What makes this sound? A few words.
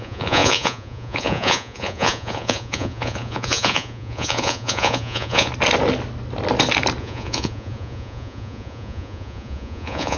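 clicks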